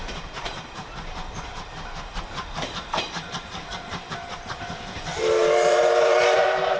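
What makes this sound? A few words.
steam locomotive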